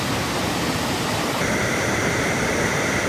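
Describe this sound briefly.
Waterfall: heavy water falling into and churning a plunge pool, a steady rushing noise.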